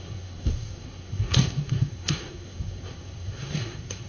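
A few short, faint rustles and taps close to the microphone, four in all, over a faint steady hum.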